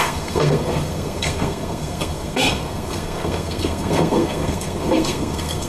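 Scattered small clicks and taps of pomegranate pieces being picked apart and handled over plates, with one sharper click about two and a half seconds in.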